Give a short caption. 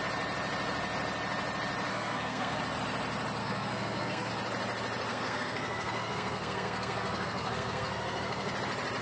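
Lister inline multi-cylinder diesel generator set running steadily at a constant speed.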